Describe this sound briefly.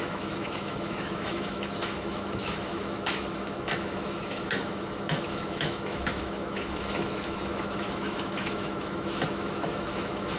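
Chicken liver adobo simmering in a frying pan, a steady bubbling in the sauce over a low hum, with scattered light knocks of a wooden spatula against the pan as it is stirred.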